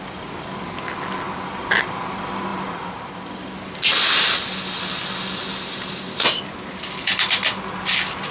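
Green gas being charged into a metal airsoft shotgun shell from a gas can: about halfway through, a short loud hiss that tails off into a fainter hiss for about two seconds and ends with a sharp click. Light clicks and knocks of the metal shells being handled follow.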